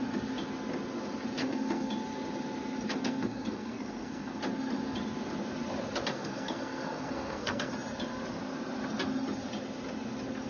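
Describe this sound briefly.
An overhauled Baader 187 fish-filleting machine running steadily.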